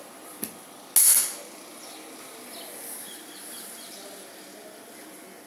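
Spanish-made side-by-side double-barrel 12-bore shotgun being dry-fired. A light click comes, then about half a second later one sharp metallic snap as the internal hammer falls on an empty chamber.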